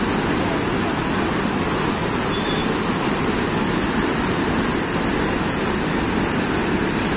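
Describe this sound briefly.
Water released from a dam rushing and churning in the turbulent pool below the spillway.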